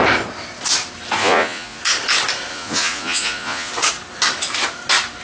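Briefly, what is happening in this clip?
Metal clanks and clinks as a go-kart engine mount and its parts are handled against the steel kart frame: a series of short knocks.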